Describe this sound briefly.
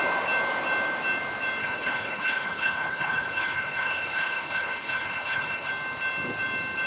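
Railroad crossing warning bells ring steadily in an even pulse while a light rail train passes over the crossing.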